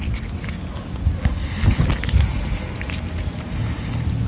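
A cat chewing a mouse: faint, scattered wet clicks and crunches, the loudest pair about two seconds in.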